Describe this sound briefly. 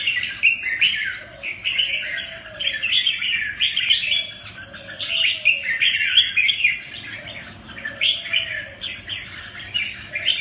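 Several caged red-whiskered bulbuls singing at once, in overlapping phrases of bright, rapid chirps with short gaps between them.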